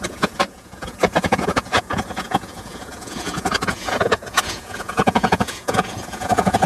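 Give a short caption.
Screwdriver loosening the screws in the underside of a Sinclair ZX81's plastic case: small irregular clicks and creaks.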